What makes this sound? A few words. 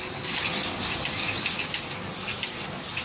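die-cutting machine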